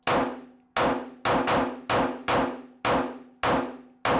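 FN 509 pistol fired rapidly: nine shots, about two a second with one quick pair, each crack ringing off in the range.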